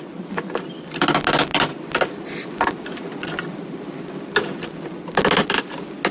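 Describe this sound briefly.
Small hammer tapping on the cleaver clamped in a bench vise: a few single metallic clicks.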